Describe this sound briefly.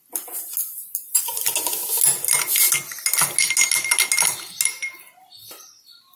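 Metal spoon stirring milk in a drinking glass, clinking against the glass.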